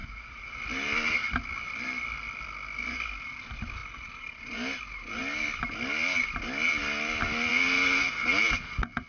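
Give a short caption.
Off-road dirt bike engine revving up and dropping back again and again as the rider accelerates and shifts along the trail, with scattered sharp knocks from the bike over ruts and roots.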